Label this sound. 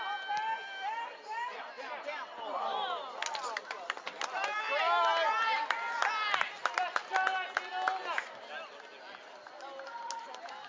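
crowd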